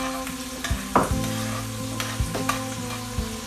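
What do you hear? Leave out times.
Food sizzling in a frying pan on a wood-burning stove top while it is stirred with a fork, which scrapes and clicks against the pan.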